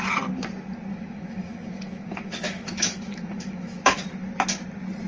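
Metal slotted spatula scraping and clinking against a pan while stirring thick macaroni: irregular knocks, the sharpest about four seconds in, over a steady low hum.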